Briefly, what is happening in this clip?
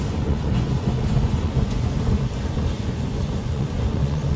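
White wine at a rolling boil in an aluminium saucepan on a gas burner, its alcohol burning off in flames over the pan: a steady low rumble of boiling, burner and flame.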